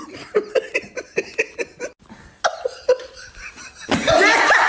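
A person laughing in quick short bursts, then breaking into louder, high-pitched laughter about four seconds in.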